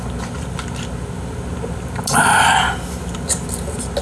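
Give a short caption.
A brief, loud slurp of seaweed soup sipped from a plastic bowl.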